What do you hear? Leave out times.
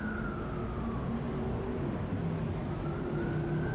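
Ambulance siren on a wail.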